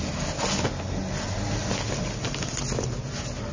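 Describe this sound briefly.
Paper rustling as loose sheets and a booklet are handled and shuffled, in a few brief soft bursts over a faint steady low hum.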